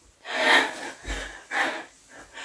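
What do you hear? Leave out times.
A woman breathing hard in short, gasping breaths from the exertion of squat jumps.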